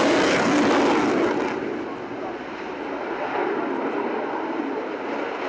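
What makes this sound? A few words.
jet aircraft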